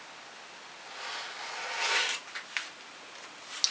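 A wide card dragged through wet acrylic paint across a canvas: a soft scraping swish that starts about a second in, swells for about a second and stops, followed by a few light clicks near the end.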